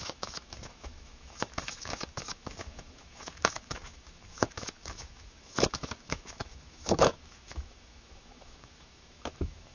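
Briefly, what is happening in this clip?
Tarot cards being shuffled by hand.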